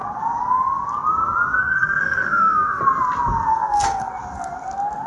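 An emergency-vehicle siren wailing. Its single tone rises slowly for about two seconds, falls for about two and a half seconds, then starts rising again near the end.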